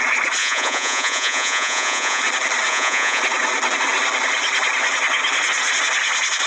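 Loud, steady hissing noise like static, thin in the bass, with no tune, beat or voice.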